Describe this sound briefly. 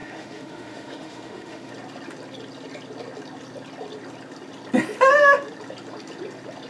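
A steady low hum.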